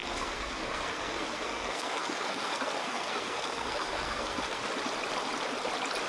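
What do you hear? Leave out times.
Shallow rocky stream running and trickling, with small splashes and drips as a fish is rinsed and rubbed by hand in the water.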